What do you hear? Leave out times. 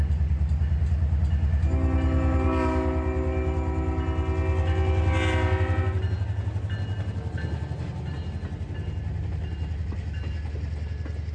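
EMD GP38 diesel locomotive sounding its multi-chime air horn in the grade-crossing signal, long, long, short, long, over the steady rumble of its diesel engine as it approaches and passes.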